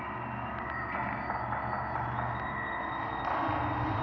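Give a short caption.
Wind-driven wire-and-disc sound-collecting instruments strung among trees, giving several steady droning tones layered together.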